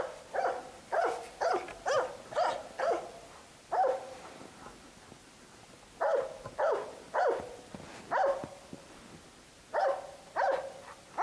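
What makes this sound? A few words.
dog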